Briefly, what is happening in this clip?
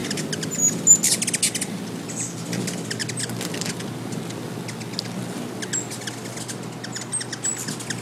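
Hummingbirds at a feeder giving short, high chip notes.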